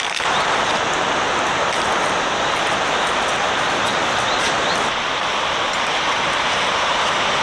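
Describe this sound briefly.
Campfire cooking sounds.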